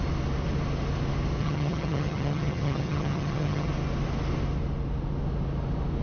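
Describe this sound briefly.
Helicopter heard from inside the cabin in flight: a steady, loud drone of turbine and rotor with a low hum under a wide hiss.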